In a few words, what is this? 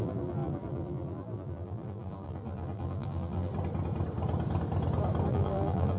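engine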